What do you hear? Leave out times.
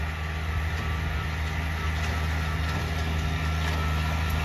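Compact tractor engine running under load as the tractor tows a sled through snow.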